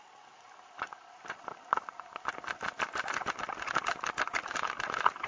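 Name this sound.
clicking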